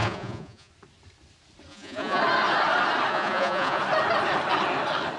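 A short sharp sound just after the start, then a studio audience laughing together from about two seconds in.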